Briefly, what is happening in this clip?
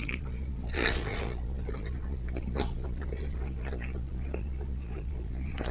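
Close-miked mouth sounds of a man eating rice and chicken curry.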